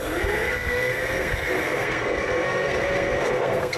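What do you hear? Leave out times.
Electric starter motor of a Caterpillar D8 bulldozer, bridged with a screwdriver on its 24-volt battery system, cranking the diesel engine over without it firing.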